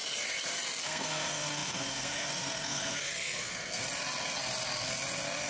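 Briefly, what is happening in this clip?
Handheld electric angle grinder with an abrasive disc grinding the steel of a truck-trailer fifth wheel plate, running continuously under load, its motor pitch shifting a few times as it is worked.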